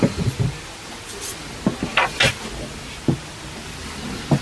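Scattered light knocks and thumps in a small wooden boat cabin, about a dozen in all, the sharpest a little over two seconds in. They fit handling and movement as someone makes their way through the cabin.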